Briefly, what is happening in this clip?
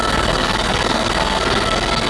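Cabin noise inside a tour helicopter in flight: a loud, steady drone of engine and rotor with an even whine over it.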